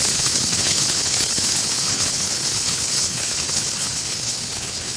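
Senko hanabi (Japanese incense sparkler) sizzling as its molten dross ball throws off sparks: a steady, high, fine-grained hiss that fades slightly.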